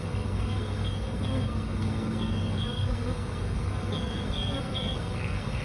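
Honey bees buzzing as a steady hum around a colony's exposed comb, with short high chirps coming in runs of two or three.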